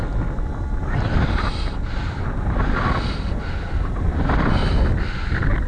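Strong wind buffeting the microphone in uneven gusts, with the faint whine of a radio-controlled plane's motor underneath.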